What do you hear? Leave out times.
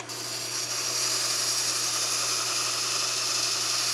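Sharpened steel vacuum-cleaner extension wand shaving wood spinning on a wood lathe.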